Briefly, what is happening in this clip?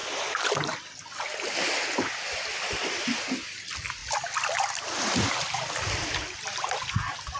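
Seawater splashing and lapping in irregular small bursts around swimmers holding an outrigger boat's float.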